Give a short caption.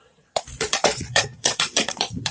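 Metal spoon stirring glue and borax activator in a plastic cup, making quick, irregular clicks and scrapes as the mixture turns into slime.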